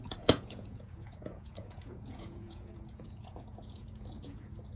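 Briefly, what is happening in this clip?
A dog gnawing on a bone: irregular crunching and cracking clicks.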